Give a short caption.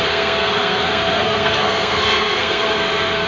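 Sawmill band saw running steadily while it rips a slab of pulai wood, a constant machine noise with a steady whine from the saw.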